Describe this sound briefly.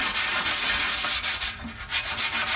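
Fish being rubbed and dragged across a large metal platter.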